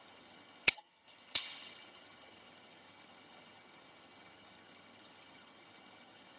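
A Huben K1 PCP air rifle fires a .22 cast lead slug with one sharp, loud report. About two-thirds of a second later comes the weaker, delayed smack of the slug hitting a hanging metal target about 100 m away, with a short ring after it.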